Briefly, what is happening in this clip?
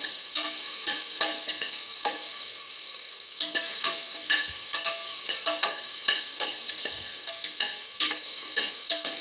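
Shallots, garlic and tomato pieces sizzling in hot oil in a stainless steel pan, with a metal slotted spoon scraping and clicking against the pan as they are stirred; the clicks come rapidly and irregularly over a steady sizzle.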